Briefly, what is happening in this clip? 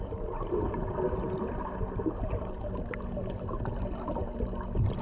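Seawater sloshing and gurgling.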